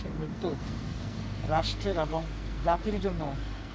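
Mostly speech: a man's voice in short phrases with pauses between them, over a steady low background rumble.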